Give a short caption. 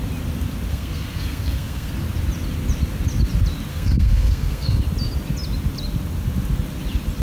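Outdoor park ambience.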